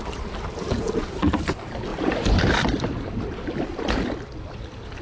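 A few sharp knocks and clatters on a small fishing boat over wind noise on the microphone, as a netted tiger squid is handled and dispatched.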